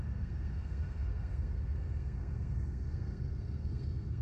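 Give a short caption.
Diesel locomotive engines running with a steady low rumble.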